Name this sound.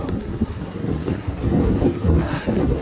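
wind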